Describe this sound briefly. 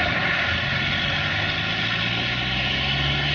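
Sulzer-engined 060-DA diesel-electric locomotive running.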